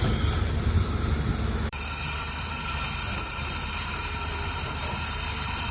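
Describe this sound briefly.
A hydraulic excavator's diesel engine running.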